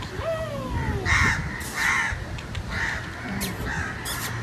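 Crows cawing repeatedly, a string of short harsh caws. Near the start there is also a call that slides down in pitch.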